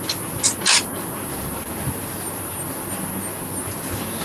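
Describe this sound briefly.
A black pen writing loose scribbled script on a painted journal page: scattered short scratches and taps as each stroke touches the paper, at irregular moments over a quiet room.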